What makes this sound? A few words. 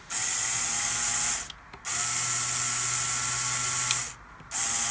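toy motor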